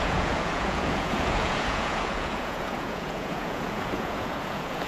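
Steady rush of sea water and wind around a drifting kayak, with wind buffeting the microphone and giving a low rumble.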